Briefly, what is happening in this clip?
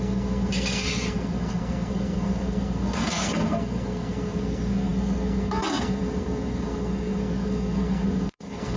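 A metal spoon knocking and scraping against a large aluminium stockpot as vegetables are stirred into a stew, with scattered sharp clanks.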